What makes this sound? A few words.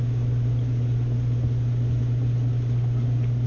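appliance hum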